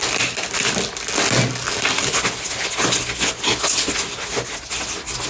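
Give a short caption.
A delivery package being opened by hand: its wrapping crinkling and tearing in irregular bursts.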